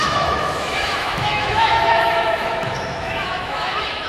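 Indoor volleyball rally: the ball struck sharply just after the start, with court sounds echoing in a large arena and crowd voices behind.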